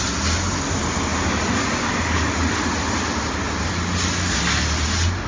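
STIHL 020T top-handle two-stroke chainsaw idling steadily.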